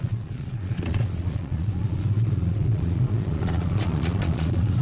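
Knife and spoon clicking and scraping against a stainless steel mixing bowl as corn is cut off the cob and a spicy salad is tossed, a few sharp clicks scattered through, over a steady low motor hum.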